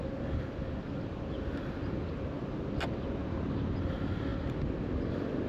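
Steady low rumble with a faint, steady hum. Two sharp clicks come about three seconds apart, the first about two and a half seconds in.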